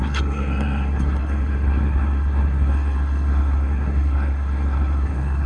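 Steady cabin noise of an airliner in flight, heard from inside the cabin: an even rush of engines and airflow over a deep low rumble.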